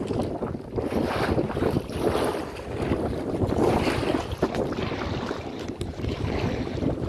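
Wind gusting across the microphone, rising and falling, over the splash of small choppy waves on a lake.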